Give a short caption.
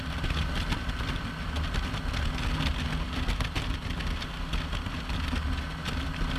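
Kawasaki Vulcan 900 LT's V-twin engine running steadily at highway cruising speed, heard from the handlebars with a steady rush of wind and road noise.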